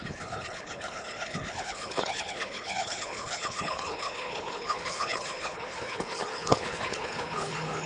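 Electric motor and gearbox of an RC scale crawler on a Carisma Coyote chassis whining as it crawls over rocky ground, the pitch wavering with the throttle. A few sharp clicks sound over it, the loudest late on.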